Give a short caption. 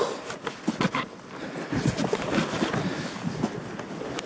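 Boots crunching and scuffing on snowy, grassy ground, with dry grass and clothing rustling, in irregular steps and scrapes.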